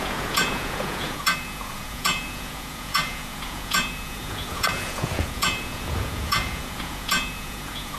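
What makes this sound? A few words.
clock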